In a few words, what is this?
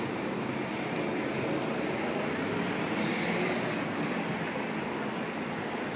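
traffic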